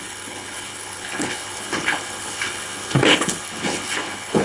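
Chopped onions sizzling faintly in oil in a frying pan, with a few sharp knocks of pots and pans, the loudest about three seconds in.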